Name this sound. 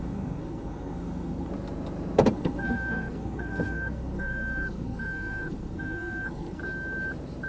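reversing beeper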